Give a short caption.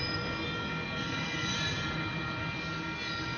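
Union Pacific double-stack intermodal freight cars rolling past on the rails.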